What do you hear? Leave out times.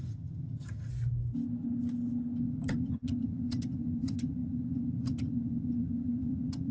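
Bathroom sink tap running, water splashing into the basin and over a doll's hair.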